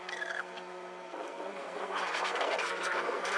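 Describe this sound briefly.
Heard from inside a car in an automatic car-wash tunnel: a steady hum from the car, with a few faint short squeaks.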